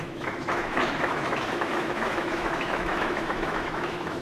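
Banquet audience applauding: many hands clapping in an even patter that picks up about a second in and thins out near the end, over a faint steady hum.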